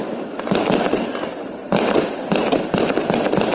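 Aerial fireworks bursting in rapid volleys: dense clusters of sharp bangs and pops, a new cluster starting about once a second.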